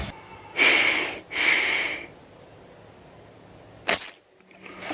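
Seneca Dragonfly Mk2 multi-pump air rifle firing a single pellet shot about three and a half seconds in: one sharp crack that cuts off short. Two short soft hisses come earlier.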